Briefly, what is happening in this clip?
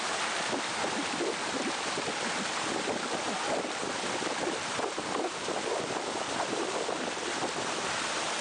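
Steady rushing noise of a small motorboat under way: water rushing along the hull mixed with wind buffeting the microphone.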